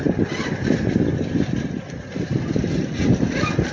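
Wind buffeting the microphone of a hand-held camera being carried: an unsteady low rumble that swells and dips.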